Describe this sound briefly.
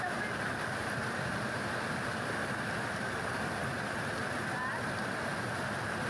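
Steady rush of flowing water, with faint voices now and then.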